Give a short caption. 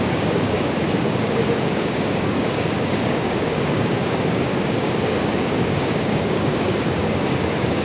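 River rapids rushing over rocks into a pool: a steady, unbroken rush of water.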